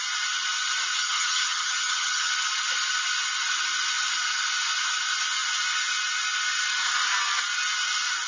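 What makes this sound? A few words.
power tool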